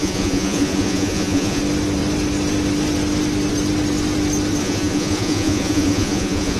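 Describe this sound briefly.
Engine of a small motor vehicle ridden across beach sand, heard from on board, running with a steady drone.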